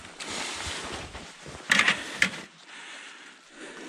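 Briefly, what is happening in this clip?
Footsteps crunching through deep snow and spruce branches brushing against clothing as someone pushes through a thicket.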